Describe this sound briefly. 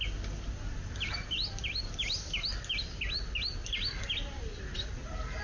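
Small birds chirping.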